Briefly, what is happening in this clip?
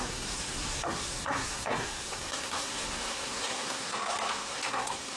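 Hammer driving nails into rough-cut lumber rafters.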